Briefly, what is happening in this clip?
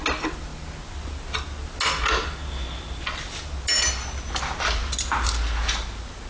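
Steel strap clamps and a wrench clinking against a steel fixture plate as the clamps are set and their nuts tightened.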